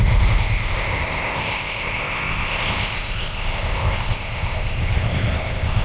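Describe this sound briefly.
Two 1949 Japanese-built Pacific steam locomotives hauling a passenger train slowly past the platform: a steady rumble of running gear and steam that grows louder as the engines pass and eases slightly as they move away. A steady high-pitched whine runs throughout.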